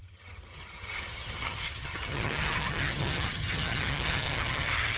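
Skis scraping and hissing across snow on a downhill run, with wind rumbling on the microphone. The rushing noise builds over the first two seconds and then stays loud.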